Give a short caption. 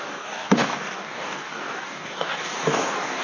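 Ice hockey play: about five sharp clacks of sticks and puck.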